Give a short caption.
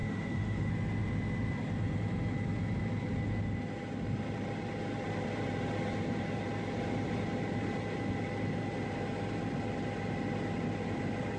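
Helicopter in flight heard from inside the cabin: a steady, loud drone of engine and rotor, with steady high-pitched whines over it.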